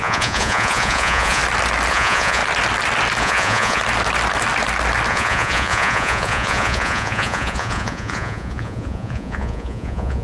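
Applause: many hands clapping together, starting sharply and tailing off about eight seconds in.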